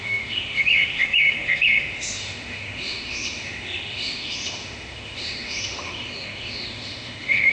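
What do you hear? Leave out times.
Small birds chirping and twittering.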